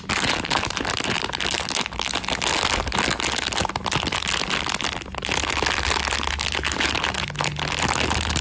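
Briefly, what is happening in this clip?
Plastic candy packaging handled by hand.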